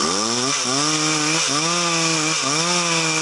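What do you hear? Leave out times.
Stihl MS 360 two-stroke chainsaw ripping lengthwise along a meranti log under load.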